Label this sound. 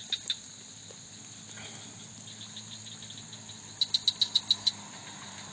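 insect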